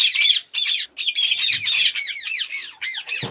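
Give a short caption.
Indian ringneck parakeets screeching in rapid, overlapping bursts of high, arching calls.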